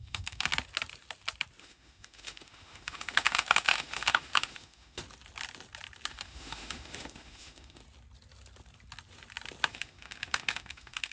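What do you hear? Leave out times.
Twigs and branches crackling and rustling as a partly cut hedge tree, a pleacher, is pulled down over the laid hedge. The crackling comes in two bouts.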